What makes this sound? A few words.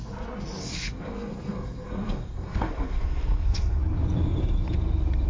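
pickup truck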